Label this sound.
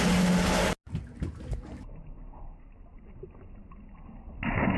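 boat, splash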